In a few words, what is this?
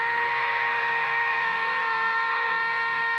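human voice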